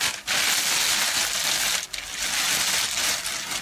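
Rustling and handling noise close to the microphone, in two stretches of hiss with a few light clicks.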